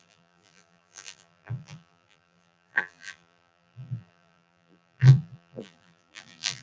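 Trading cards, packs and boxes handled on a table: several soft thumps, a few clicks and brief rustles, then foil pack wrappers crinkling near the end.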